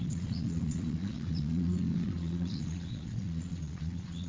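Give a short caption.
Outdoor riverside ambience: small birds chirping in short, high calls over a low steady rumble.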